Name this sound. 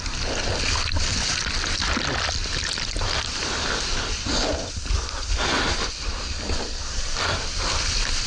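paddling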